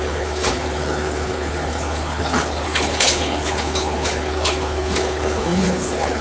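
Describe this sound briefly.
A steady low mechanical hum, with light scattered clicks and rustles of artificial fall leaves and stems being handled as a pipe cleaner is twisted around a branch of the swag.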